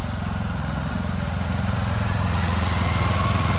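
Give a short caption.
Riding lawn mower's engine running steadily while the tractor pushes snow with a wooden plank blade mounted on its front.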